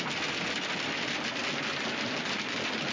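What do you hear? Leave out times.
Hail and rain pelting a combine cab in a storm: a dense, steady patter of many small hits on the roof and glass, heard from inside the cab.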